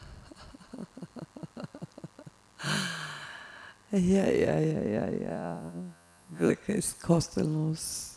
Speech > Solo speech
Glück ist unbezahlbar
speak, female